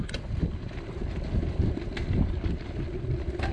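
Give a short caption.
Mountain bike riding over a rough, leaf-covered dirt trail: a continuous low rumble from tyres and wind on the microphone, swelling and easing, with scattered clicks and rattles from the bike.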